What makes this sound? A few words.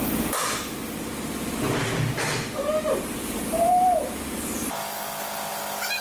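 hub cap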